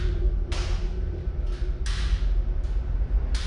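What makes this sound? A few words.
rifle drill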